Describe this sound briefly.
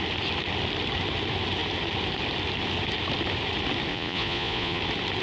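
Steady rain falling on the river and banks, an even hiss with many small drop ticks.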